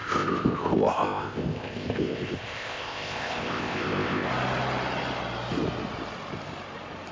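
A van drives past on a cobbled road, its engine hum and tyre noise swelling to a peak about halfway through and fading as it moves off.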